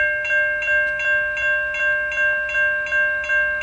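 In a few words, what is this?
level crossing bell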